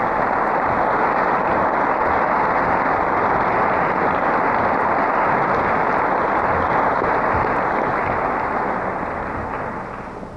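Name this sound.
applause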